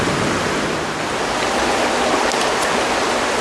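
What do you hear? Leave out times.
Steady rush of a fast, shallow river running over stones and around a wading angler's legs.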